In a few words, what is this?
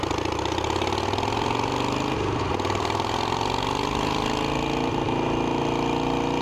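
motorcycle engine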